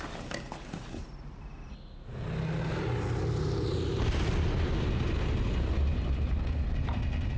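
A deep, continuous rumble swells in about two seconds in and then holds steady and heavy. It is the distant bombardment that opens the war, which is taken at first for thunder but is not thunder.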